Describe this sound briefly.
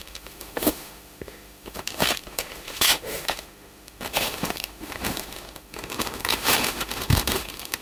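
Plastic candy wrappers and cellophane packaging crinkling and rustling as they are handled, in irregular bursts.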